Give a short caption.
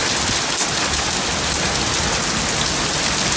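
Heavy thunderstorm downpour falling steadily, with many sharp ticks of drops striking close by.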